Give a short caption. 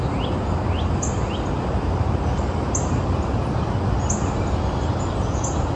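Outdoor ambience of small birds chirping.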